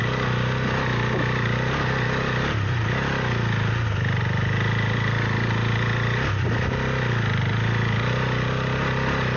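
Husqvarna Svartpilen 401's single-cylinder engine running while the bike is ridden, its pitch steady but dipping briefly about three times.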